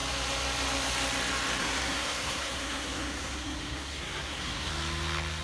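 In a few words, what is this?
RC helicopter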